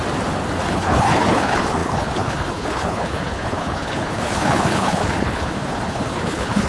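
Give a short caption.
Sea waves washing.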